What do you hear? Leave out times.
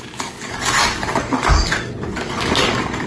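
A small cardboard candy box of Warheads sour cubes being torn open and handled.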